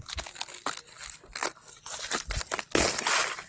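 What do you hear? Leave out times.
Rotten, crumbly wood being torn and broken apart by a gloved hand.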